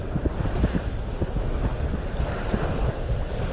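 Wind buffeting the microphone: a loud, gusty low rumble with constant rustling noise over it.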